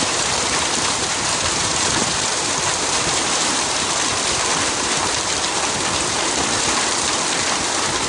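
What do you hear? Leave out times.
Hail and heavy rain falling steadily in a dense, even downpour.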